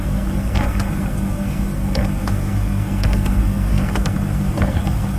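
Computer keyboard typing: irregular, scattered key clicks over a steady low hum.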